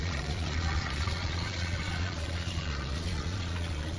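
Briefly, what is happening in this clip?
Water running steadily through a gold-mining sluice trough, with a low steady rumble underneath.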